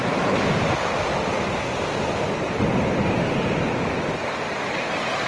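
Black Sea surf breaking and washing up the shore in a steady rush, fading in at the start.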